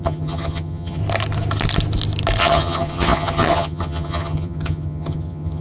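Crinkly wrapper of a 2015 Topps Heritage High Number baseball card pack being torn open by hand. A run of crackling rips and crinkles comes loudest around two and a half to three and a half seconds in, then dies down to a few light ticks as the cards come out.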